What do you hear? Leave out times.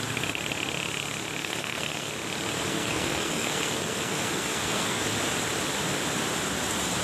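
A river in flood: fast, muddy floodwater rushing and churning in a steady loud wash of noise.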